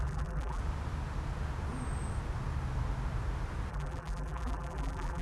burg/wupper, burger höhe: evangelischer friedhof - the city, the country & me: protestant cemetery
birds, traffic noise of L 407, man cutting bushes
the city, the country & me: july 23, 2012